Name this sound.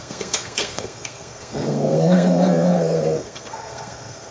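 cat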